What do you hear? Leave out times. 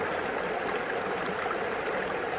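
Steady noise of running water.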